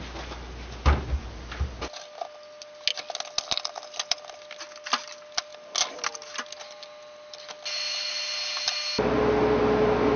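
Metal hand tools clinking and clattering as they are picked up and set down on a workbench, in a quick irregular run of small knocks. Near the end a steady hiss and hum comes in.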